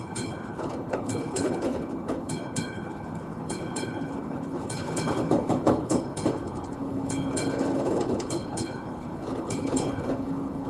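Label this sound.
crossing bell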